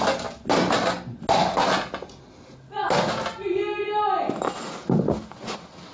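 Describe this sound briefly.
A hammer pounding the metal casing of a broken DVD player.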